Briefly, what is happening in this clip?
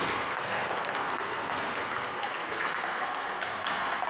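Table tennis balls clicking off bats and the table in a doubles rally, with more irregular ticks from other tables over a steady background noise.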